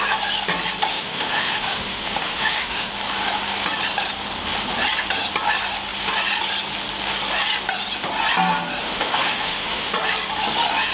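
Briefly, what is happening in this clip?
Fried rice sizzling as it is stir-fried in a wok, with a metal ladle scraping and clanking against the pan; the clanks ring briefly.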